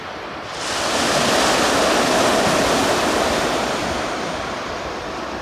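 Sea surf on a pebble beach: a wave breaks about half a second in, its rush of foam swelling quickly and then fading slowly over the next few seconds.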